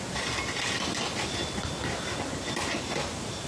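Small paper snips trimming the edge of a cardstock and paper panel: a few faint, sharp snips, the clearest near the end, with near silence between them.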